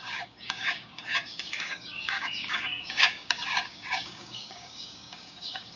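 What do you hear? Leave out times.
A spoon scraping ground chilli spice paste out of a shallow wooden mortar.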